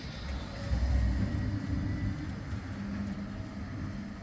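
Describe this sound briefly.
Diesel engines of demolition excavators running in a steady low drone.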